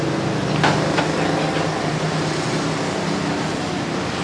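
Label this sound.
restaurant ambience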